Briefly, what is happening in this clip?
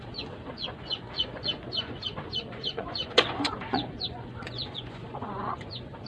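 Chickens clucking.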